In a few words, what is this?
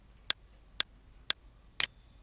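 computer mouse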